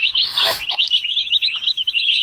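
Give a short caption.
A brood of baby chicks peeping nonstop, many rapid high chirps overlapping into a dense chorus.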